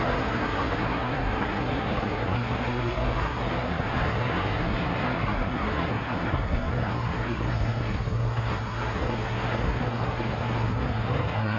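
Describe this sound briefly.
Yamaha Fazer motorcycle riding on a wet road.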